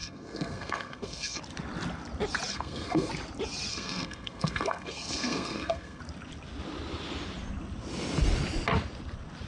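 Water sloshing and small splashes close to the microphone, with handling knocks and clicks as a small fish is brought in. A sharp knock about eight and a half seconds in is the loudest sound.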